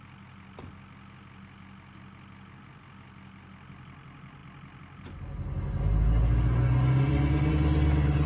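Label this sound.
truck engine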